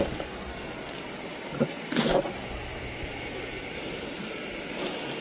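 Hose-end coil gun sprayer on a garden hose jetting a foaming cleaner and water mix into an air conditioner's dirty condenser coil: a steady spray hiss, with a brief louder rush about two seconds in.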